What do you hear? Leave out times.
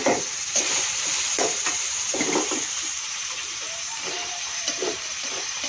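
Chopped onions, tomatoes and chilies sizzling in a stainless-steel honeycomb wok while a metal spoon stirs and scrapes them around the pan, in a run of short strokes.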